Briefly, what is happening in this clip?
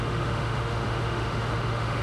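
Ruston Bucyrus 22RB dragline's engine running steadily, heard loud from inside the machinery house beside the winch drums.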